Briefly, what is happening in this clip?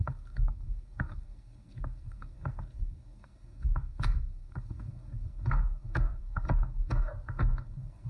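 Spatula stirring thick hot-process soap batter in a crock pot, just thinned with coconut cream.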